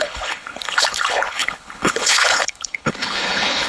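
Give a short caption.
Water splashing and sloshing in shallow water as a gill net with a fish caught in it is hauled in by hand. It comes in irregular bursts.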